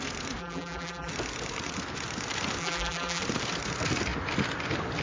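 Diesel engine of a JR Hokkaido KiHa 54 railcar running steadily, its low rumble growing louder near the end.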